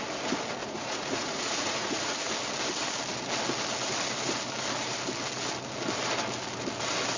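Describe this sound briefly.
Heavy, wind-driven rain pelting a moving car's windshield and body, heard from inside the cabin as a loud, steady, dense hiss.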